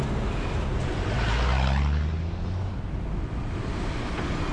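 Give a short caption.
Street traffic over a steady low rumble.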